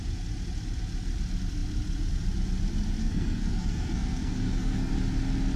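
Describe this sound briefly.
Ram ProMaster 3500 cargo van engine idling steadily, with the hood open.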